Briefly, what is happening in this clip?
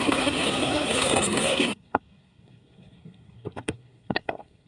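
Power saw cutting a small hardwood block.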